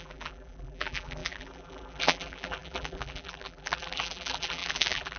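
A few small clicks as a RAM stick is worked out of a laptop's memory slot. From about two seconds in, the dense crinkling of a metallic anti-static bag being handled, loudest in the last two seconds.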